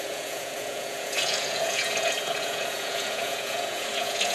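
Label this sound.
liquid pouring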